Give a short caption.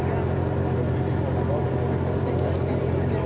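A steady, unchanging low mechanical drone, like a running engine, with people's voices faintly over it.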